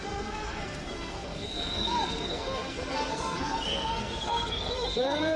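Busy sports-hall ambience: people talking across the hall, with repeated short squeaks of wrestling shoes on the mats, loudest about five seconds in.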